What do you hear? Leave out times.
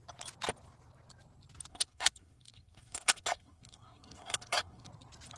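Steel cylinder-head bolts with washers being dropped into their holes in an engine head and started by hand: a string of short, sharp metallic clinks and clicks at irregular intervals.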